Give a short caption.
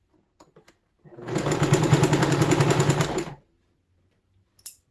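Electric sewing machine stitching forward along a seam in stop-start runs, its needle chattering fast and evenly.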